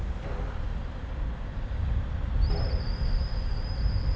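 Green Cargo freight train approaching through the station: a steady low rumble, joined about halfway through by a thin, high, steady squeal lasting about three seconds.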